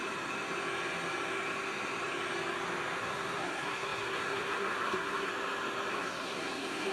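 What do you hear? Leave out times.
Upright vacuum cleaner with a clear dust canister running steadily on carpet: a constant motor whine over a rushing hiss.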